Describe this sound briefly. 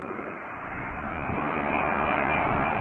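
Boeing 787-9 Dreamliner jet engines howling on final approach.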